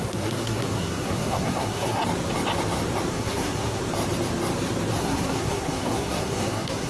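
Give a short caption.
Ballpoint pen writing on the paper of a spiral notebook: faint, irregular scratching strokes with a few small ticks, over a low steady hum.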